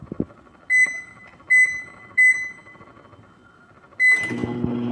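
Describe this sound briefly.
LG over-the-range microwave: three short high keypad beeps as a cook time is entered.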